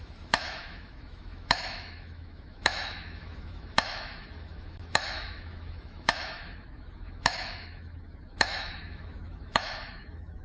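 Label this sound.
metronome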